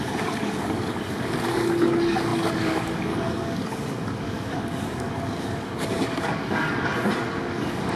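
Double-bladed kayak paddle dipping and splashing in calm water beside a surfski, with a few short splashes in the second half over a steady background hiss.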